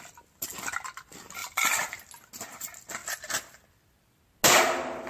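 Light clicks and rustling as a .22 rifle is picked up and readied, then a single loud .22 rifle shot near the end, followed by a ringing tail that fades.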